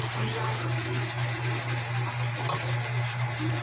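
A wooden spoon stirring thick, creamy spaghetti sauce in a pan over a steady sizzle from the cooking sauce. Two sharp knocks of the spoon against the pan come late on, the second the loudest.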